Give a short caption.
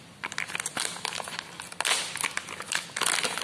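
Thin clear plastic bag crinkling as hands turn it over, open it and pull out the knitted doll clothes inside: a run of irregular crackly rustles.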